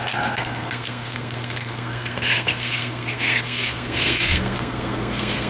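Felt-tip marker pen scratching across paper in several short strokes as a box is drawn around a written equation, over a steady low electrical hum.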